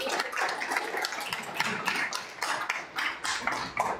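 A small audience clapping: a dense, irregular patter of separate hand claps.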